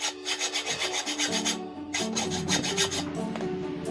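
Hand hacksaw cutting through a metal motorcycle brake master cylinder held in a vise, shortening it: quick rasping strokes of the blade on metal. The sawing breaks off briefly about halfway through, resumes, and fades out near the end.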